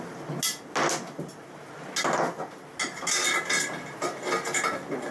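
Metal parts of a bandsaw rip fence being handled and fitted together on a workbench. A few separate knocks come first, the loudest about two seconds in, then a run of ringing metal clinks and clatter.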